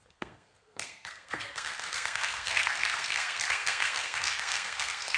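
A model's footsteps clicking on a runway, about two steps a second, then audience applause that starts about half a second in, builds, and carries on over the steps.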